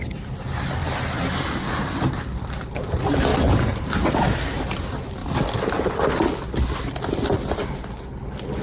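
Large diamond painting canvas being handled and pressed flat by hand: irregular rustles and soft pats of the sheet, starting about two seconds in and stopping shortly before the end.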